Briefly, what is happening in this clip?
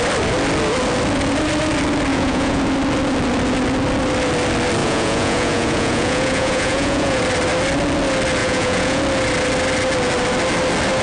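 ZMR250 mini-quadcopter's electric motors and propellers whining steadily, heard from the onboard camera, very loud and distorted. The pitch wavers up and down slightly with throttle, under a constant rush of air noise.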